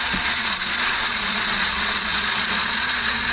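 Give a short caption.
Single-serve bullet-style blender running, grinding coconut chunks with water to draw out coconut milk, its motor pitch wavering as the pieces churn.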